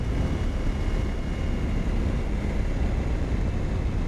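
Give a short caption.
Suzuki V-Strom 1000 V-twin engine running steadily at cruising speed, mixed with heavy, even wind rush on the microphone.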